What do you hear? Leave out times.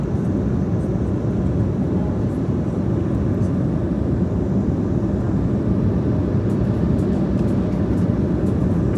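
Jet airliner cabin noise in flight: a steady, loud rushing of engine and airflow noise with a low hum underneath, starting abruptly.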